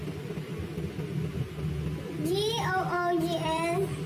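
A high female voice singing a short rising phrase, then holding a note, over a steady low background hum, starting a little past halfway.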